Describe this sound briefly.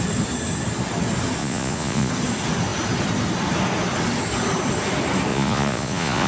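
Container freight train rolling steadily past on the station track, a continuous rumble of wagon wheels on rail with intermittent high-pitched wheel squeal.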